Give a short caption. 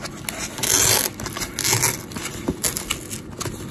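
Foil-lined paper lid of an instant ramen cup being peeled back and torn off.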